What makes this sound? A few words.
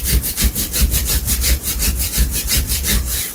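scrubbing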